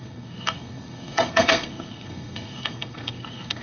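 Sharp clicks and taps of a small screwdriver and screws against a laptop's chassis as the hard-drive screws are driven in: a single click, a loud cluster of three about one and a half seconds in, then lighter ticks.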